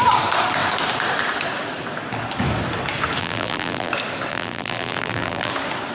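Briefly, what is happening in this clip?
Table tennis balls clicking sharply against bats and tables, in several overlapping rallies at irregular intervals, echoing in a large sports hall.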